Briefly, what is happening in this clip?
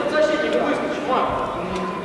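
Players' voices calling and shouting across an indoor football hall, echoing, with the ball being kicked and bouncing on the artificial turf.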